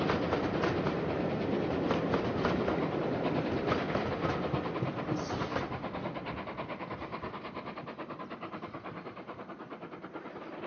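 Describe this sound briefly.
LMS Ivatt Class 2MT 2-6-2 tank engine passing close by under steam with its coaches, a rapid run of exhaust beats and rail noise. The sound fades steadily as the train draws away.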